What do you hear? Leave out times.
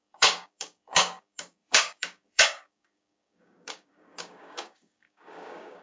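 Magnetic balls snapping together.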